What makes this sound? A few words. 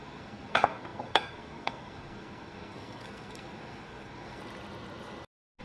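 dishes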